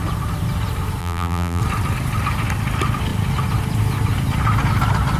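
Diesel locomotive engine running with a steady low rumble as the locomotive rolls slowly toward the listener.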